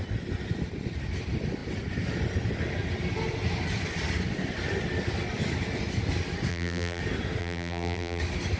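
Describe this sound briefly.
Freight train rolling past, its wheels clicking over the rail joints above a steady rumble.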